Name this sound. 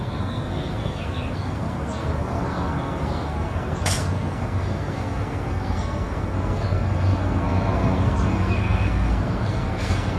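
distant traffic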